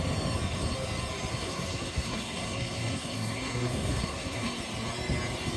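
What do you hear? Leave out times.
Handheld angle grinder grinding into a steel bar, the stock for a cleaver sword blade.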